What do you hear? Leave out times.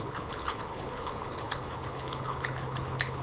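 Close-miked chewing of lobster meat: many small wet mouth clicks and smacks at uneven intervals, over a faint steady low hum.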